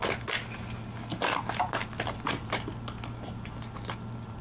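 Tarot deck being shuffled by hand: soft, irregular card slaps and rustles that come in loose clusters.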